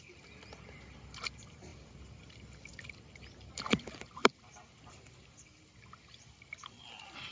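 Shallow water splashing and trickling quietly as a cast net is worked and gathered by hand in it, with two sharp clicks about half a second apart midway.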